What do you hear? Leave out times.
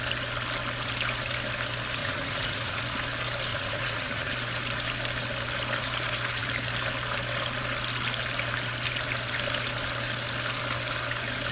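Steady, muffled rush of moving pond water picked up by a submerged camera, with a low steady hum underneath.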